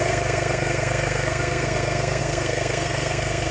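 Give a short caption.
Quad bike engine idling steadily, its pitch unchanging, with an even, rapid pulse.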